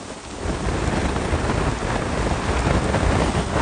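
Wind buffeting the microphone: a low, rumbling noise that builds about half a second in and then holds steady.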